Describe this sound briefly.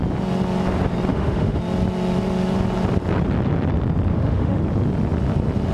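DJI Phantom 2 quadcopter's motors and propellers running steadily, heard from the camera mounted on the drone, with wind buffeting the microphone. The motor pitch wavers and several times steadies into a clearer hum as the motors adjust speed.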